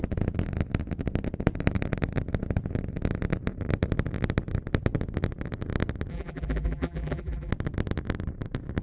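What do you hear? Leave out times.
SpaceX Super Heavy booster's 33 Raptor engines at liftoff: a dense, continuous crackling over a deep rumble.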